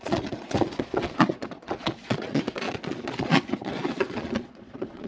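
Cardboard box and plastic packaging being handled during an unboxing: irregular crinkling, crackles and light taps.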